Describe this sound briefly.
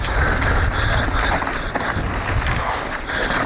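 Mountain bike riding fast down a dry, rocky dirt trail: tyres crunching over dirt and loose stones, the bike rattling and knocking over bumps, with a steady rush of noise on the camera microphone.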